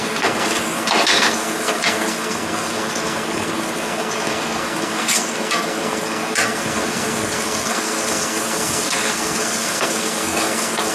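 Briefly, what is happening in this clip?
Battered porgy fish frying in oil in a skillet, with a steady sizzle throughout. Metal utensils clink against the pot and are set down on the counter several times.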